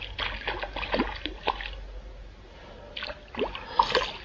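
Small irregular splashes and drips at the water's surface as a hooked perch thrashes on the line.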